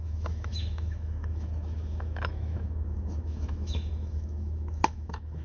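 Tubular socket wrench fitted and turned on a chainsaw's bar-mounting nut: faint scattered metal clicks, with one sharp click about four and a half seconds in, over a steady low hum. A bird chirps faintly twice.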